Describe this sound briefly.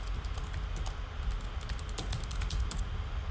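Typing on a computer keyboard: quick, irregular key clicks over a low steady background hum.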